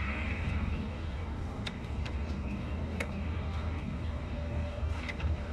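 Pliers working a hose clamp on a transmission cooler line: a brief metal scrape at the start, then a few sharp clicks of the jaws on the clamp, over a steady low rumble.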